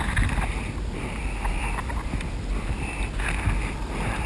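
Double-bladed paddle strokes on a sea kayak: the blades dip and pull through calm water about once a second in an even rhythm, with a low wind rumble on the microphone.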